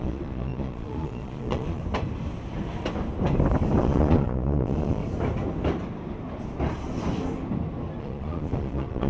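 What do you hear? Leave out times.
Passenger train running, heard from an open carriage window: a steady rumble with the wheels clacking irregularly over the rail joints.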